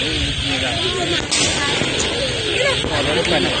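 A single sharp bang from a traditional Malay cannon (meriam) firing about one and a half seconds in, with a fainter crack near the end, over a murmur of voices.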